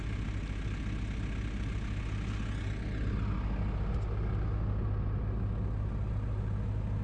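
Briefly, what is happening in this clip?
Diesel engine of heavy equipment running steadily.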